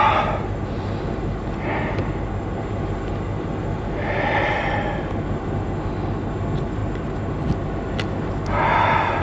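Steady low rumble of an idling diesel truck engine, with four short hissing bursts spread through it.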